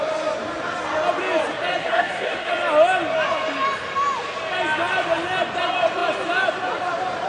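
A crowd of overlapping voices in an indoor sports hall, with several people calling out at once over a steady murmur.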